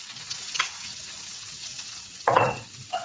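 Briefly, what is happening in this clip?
Diced red bell pepper, garlic and butter sizzling in a nonstick frying pan, with a metal spoon scraping and tapping the pan as it is stirred.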